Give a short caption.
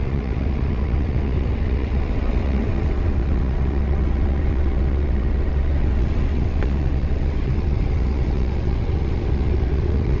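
Road and engine noise heard inside a moving car's cabin: a steady low rumble of tyres and engine.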